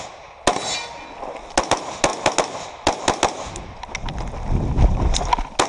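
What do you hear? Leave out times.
Semi-automatic AR-style rifle firing in quick strings: about fifteen sharp reports.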